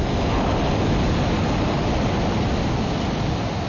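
Steady, even rushing noise like distant surf or wind, with no distinct sounds standing out.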